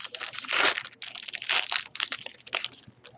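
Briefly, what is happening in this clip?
Foil trading-card pack wrapper crinkling and tearing in the hands as the pack is opened and the cards pulled out. Irregular crackles and rustles.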